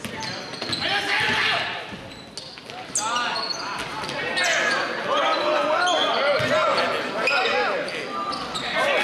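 Basketball game on a hardwood gym floor: the ball bouncing and sneakers squeaking in short, repeated chirps, with players and spectators shouting. The crowd noise swells near the end.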